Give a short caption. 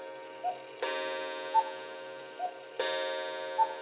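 A cuckoo clock calls the hour.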